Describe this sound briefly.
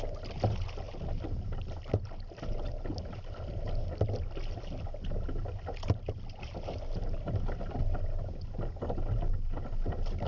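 Water splashing and lapping against a kayak under way, over a steady low rumble of wind on the microphone, with frequent small knocks.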